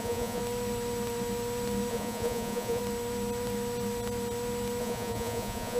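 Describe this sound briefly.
Cessna 182T's six-cylinder Lycoming IO-540 engine running steadily at low power, heard as an even humming tone with overtones.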